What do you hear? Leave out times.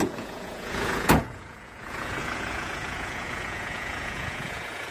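Hyundai Grand Starex van's engine idling steadily, heard loud close to the open engine bay.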